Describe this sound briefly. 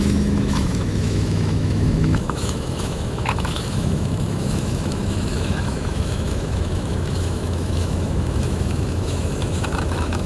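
Freshwater drum fillets sizzling in a hot skillet, with scattered crackles and pops.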